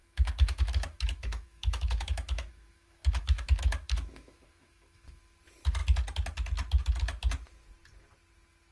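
Computer keyboard typing in four quick bursts of rapid key clicks as a password is typed and then typed again to confirm, followed by a few scattered single clicks near the end.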